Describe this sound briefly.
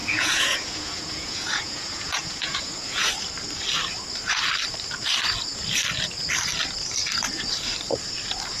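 Night insects chirring in steady high-pitched bands.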